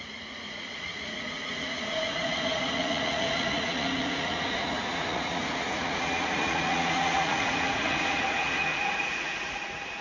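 Siemens Class 350 Desiro electric multiple unit passing close by, with an electric whine that rises gently in pitch over rolling noise. It swells to its loudest through the middle as the carriages go past, then fades near the end.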